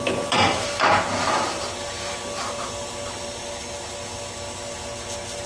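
Two sharp knocks about half a second apart as a table saw's miter gauge is reset to 90 degrees, then a faint steady hum with the saw switched off.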